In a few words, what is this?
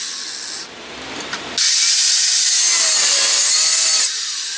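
angle grinder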